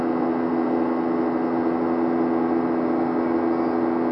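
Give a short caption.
Boeing 737 cabin noise heard from a window seat in flight: the engines' steady drone with a few low held tones over a constant rush of air.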